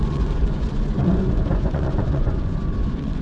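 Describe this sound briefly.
Sports car engine and road rumble heard from inside the car.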